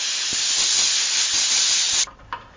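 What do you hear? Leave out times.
Water spraying into a rusty mini bike gas tank to rinse out debris.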